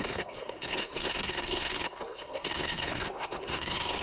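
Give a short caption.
Steel round file rasping back and forth inside a drilled hole in a welded steel block, opening up the hole.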